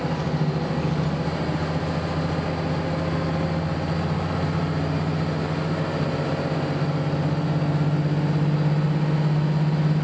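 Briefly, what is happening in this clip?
Scania L94UB Wright Solar single-deck bus heard from inside the saloon, its diesel engine working hard under load with a steady low drone.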